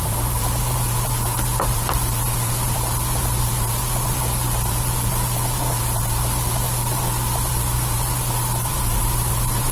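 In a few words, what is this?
computer keyboard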